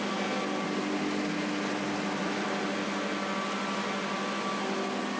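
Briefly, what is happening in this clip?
Small electric injection pump running steadily with a constant hum, pumping grey slurry through its hose.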